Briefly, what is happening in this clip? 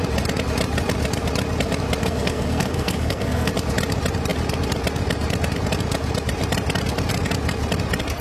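Small engine running steadily with a fast chugging beat and a low hum.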